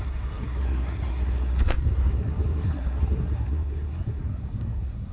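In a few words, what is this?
rumble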